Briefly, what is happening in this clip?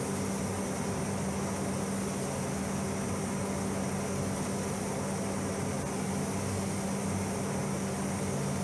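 Paint spray booth's ventilation fans running with a steady hum, under the hiss of a compressed-air paint spray gun spraying a car.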